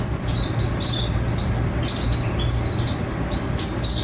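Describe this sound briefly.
Young male Russian canaries singing: a near-continuous run of high chirps, trills and warbling glides, over a steady low hum.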